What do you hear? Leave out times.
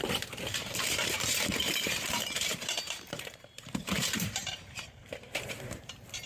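Steel plate armour clanking and scraping as two armoured fighters grapple on the ground, a steady run of irregular metallic clinks and knocks.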